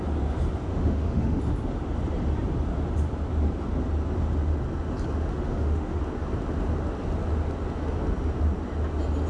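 New York City subway train running along the track, heard from inside the car: a steady low rumble of wheels on rails with a few faint ticks.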